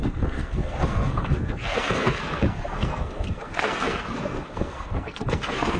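Kayak paddle strokes splashing in sea water about every two seconds, with wind buffeting the microphone.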